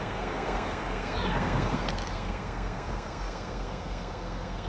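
Diesel locomotive moving slowly with its engine running, a steady low rumble that swells briefly about one and a half seconds in. A few short, high, falling squeaks sound around two seconds in.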